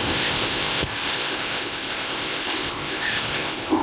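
Blended chili-garlic-shallot paste frying with a steady sizzle in a hot wok as a metal spoon stirs it; a single sharp knock about a second in.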